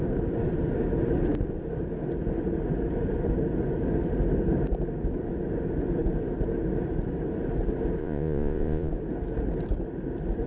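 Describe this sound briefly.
Steady wind rush buffeting the microphone of a bike-mounted camera on a road bike moving at racing speed in a group of riders.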